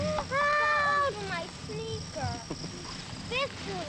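Children's voices calling out and chattering, with one long high call about half a second in, over a low steady hum.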